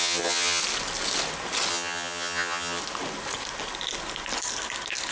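A small dog chewing fresh broad beans: faint, short crunching clicks, scattered and irregular.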